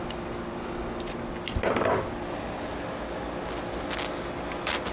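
Hands handling the cast-iron table and gib of a Burke #4 horizontal milling machine: a short cluster of metal clicks and knocks about two seconds in, and a few lighter taps near the end, over a faint steady hum.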